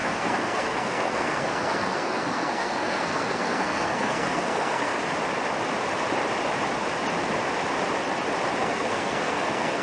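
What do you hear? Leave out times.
Fast mountain river rushing over whitewater rapids: a steady, unbroken rush of water.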